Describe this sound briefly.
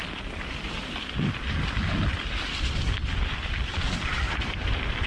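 Mountain bike tyres rolling fast over a gravel forest singletrack, with wind rushing on a helmet-mounted GoPro, a continuous rough rumble and heavier jolts over bumps.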